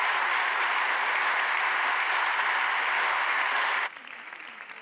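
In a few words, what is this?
applause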